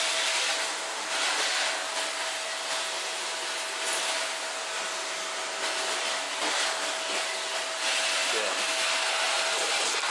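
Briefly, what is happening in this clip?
A steady motor-like whir with a constant whine, with irregular rubbing and knocking noises close to the microphone as fingers brush against it.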